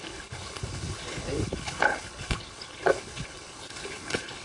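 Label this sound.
post setting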